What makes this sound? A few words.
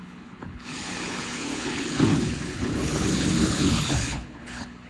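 cordless drill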